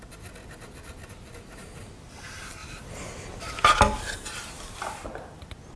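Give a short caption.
Wooden parts of a small rocking horse being handled on a workbench: a few separate knocks of wood on wood with some rubbing between them.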